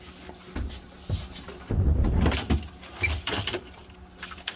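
Plastic refrigerator interior parts being handled: scattered knocks and clunks, with a louder scraping rustle about two seconds in.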